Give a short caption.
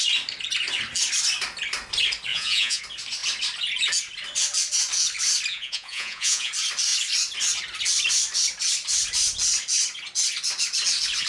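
A flock of budgerigars chattering and warbling, a dense, unbroken stream of fast chirps and squawks.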